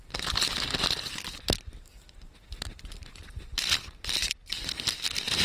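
Tussock grass rustling and scraping against a camera strapped to a dog's back as the dog pushes through it, in irregular bursts, with a sharp knock near one and a half seconds in and another about a second later.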